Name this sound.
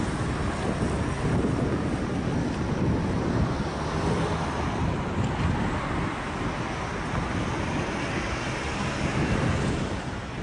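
wind noise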